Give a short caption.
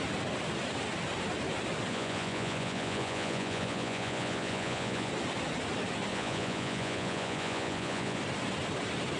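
Waterfall plunging into a rock pool: a loud, steady rush of falling water.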